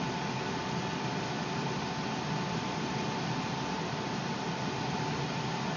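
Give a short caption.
Industrial forced-draught burner running on test, its blower fan pushing a loud, steady rush of air with a constant high whine.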